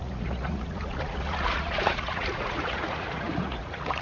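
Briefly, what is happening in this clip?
A boat's outboard motor running steadily with a low hum, over lapping water.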